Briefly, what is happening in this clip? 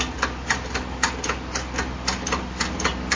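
Shop press working a bearing race onto a Porsche 356 transmission mainshaft.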